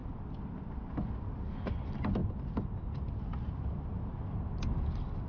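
A small bass being swung up out of the lake on the line, with a few short splashes and clicks, the loudest about two seconds in, over a steady low wind rumble on the microphone.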